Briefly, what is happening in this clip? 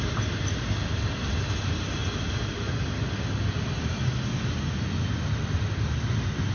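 Double-stack intermodal freight cars rolling past.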